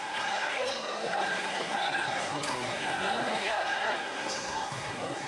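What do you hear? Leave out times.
Basketball game in a gym: a ball bouncing on the hardwood floor, sneakers squeaking in short chirps, and spectators' voices throughout.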